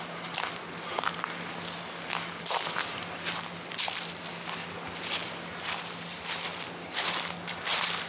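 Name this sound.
footsteps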